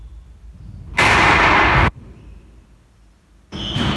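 A single loud bang that rings on for about a second and then cuts off suddenly.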